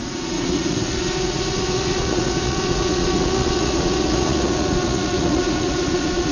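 Racing quadcopter's four Emax 2204 2300kv brushless motors spinning 5045 bullnose props in a steady hover, a buzzing whine holding one pitch over a low rumble, heard from the camera mounted on the quad.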